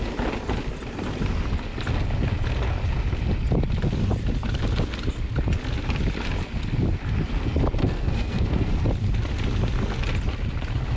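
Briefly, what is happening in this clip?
Wind buffeting the microphone of a camera on a mountain bike descending a dirt trail at speed, over the rumble of tyres on loose dirt and gravel, with short rattling knocks from the bike over bumps throughout.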